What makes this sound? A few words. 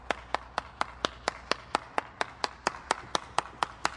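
hand clapping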